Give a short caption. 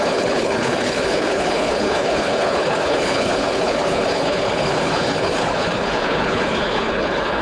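Locomotive-hauled passenger train rolling past along the station track, wheels clicking over rail joints above a steady rumble.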